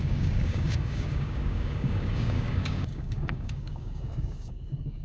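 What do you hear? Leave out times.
Car driving, heard from inside the cabin: a steady low rumble of engine and road noise with scattered light knocks.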